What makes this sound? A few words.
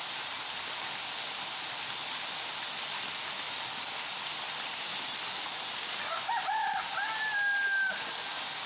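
rooster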